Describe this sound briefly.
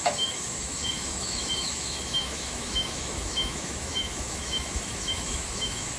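Outdoor natural ambience.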